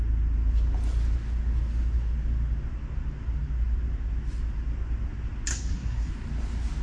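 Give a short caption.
Steady low rumble of a car running, heard from inside the cabin, with a few short clicks now and then.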